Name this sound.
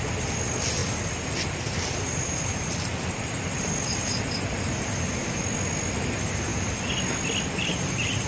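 insects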